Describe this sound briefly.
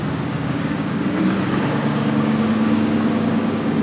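A honey bee swarm buzzing in flight around the camera: a steady hum made of several close pitches that drift slightly.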